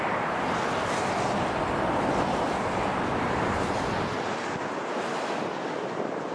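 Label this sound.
highway traffic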